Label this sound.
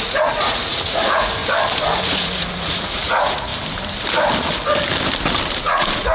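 dog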